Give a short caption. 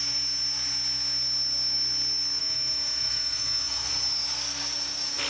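Align T-Rex 600ESP electric radio-controlled helicopter running, with a steady high-pitched whine over the rush of the rotor blades.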